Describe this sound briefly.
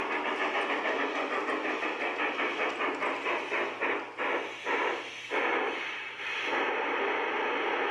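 LGB G-scale model steam train running on its track: a steady, fast, rhythmic chuffing and rolling noise.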